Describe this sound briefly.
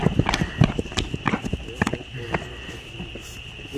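Quick, irregular footsteps of people running on a concrete walkway.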